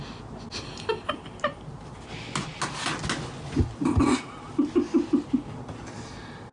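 Black Labrador mouthing and chewing a rubber frisbee toy: scattered clicks and knocks of teeth on the toy, with a run of short whines about four to five seconds in.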